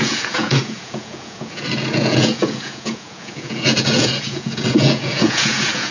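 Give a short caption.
Long-handled gouge hollowing the bowl of a wooden spoon.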